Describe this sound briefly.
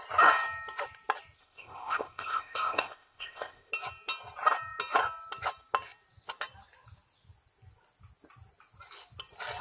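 A spatula scraping and knocking against a steel kadai while a thickening milk-and-egg mixture is stirred and cooked down.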